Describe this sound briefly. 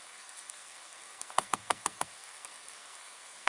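Rocks being set into a stone fire pit: scattered clicks and scrapes of stone on stone, with three short runs of quick knocks spread through as stones are tapped firmly into place.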